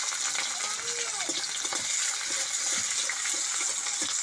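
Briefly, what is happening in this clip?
Chopped vegetables frying in hot oil in a wok, sizzling loudly and steadily, with a metal spatula clinking and scraping against the wok as they are stirred.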